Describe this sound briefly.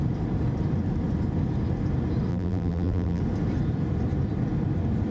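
Steady cabin noise inside an Airbus A319-114 airliner on approach, a constant low rumble of airflow and its CFM56 engines with a faint steady hum.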